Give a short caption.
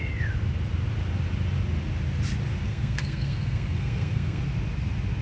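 A steady low rumble of outdoor background noise.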